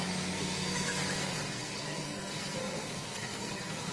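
An engine running steadily with a low hum. It picks up speed right at the start, then holds an even pitch.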